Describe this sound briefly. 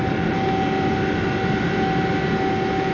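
GE90-115B turbofan of a Boeing 777-300ER running at takeoff thrust, heard from the cabin beside the engine: a loud, steady rushing noise with two strong steady fan tones.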